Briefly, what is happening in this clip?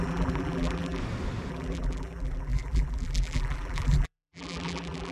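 Sea surf washing on the shore with wind buffeting the microphone, a steady rush with a rumbling low end.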